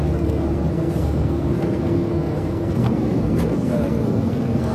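An engine running steadily with a low hum, its tone shifting about halfway through.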